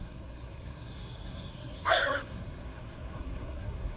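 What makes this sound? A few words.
person panting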